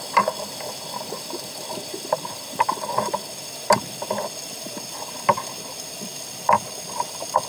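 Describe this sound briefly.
Irregular muffled knocks and clunks, picked up from inside an underwater camera housing: scattered single taps with short busy clusters.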